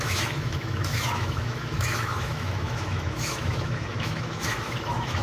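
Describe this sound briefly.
Thickened sauce simmering in a metal wok while a spatula stirs it, with frequent short clicks and scrapes of the spatula against the pan, over a steady low hum.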